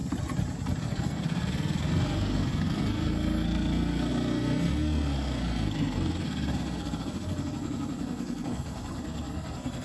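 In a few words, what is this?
outboard motor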